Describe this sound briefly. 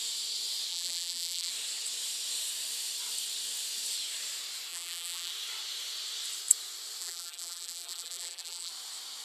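Steady high-pitched insect chorus outdoors, with a few sharp clicks.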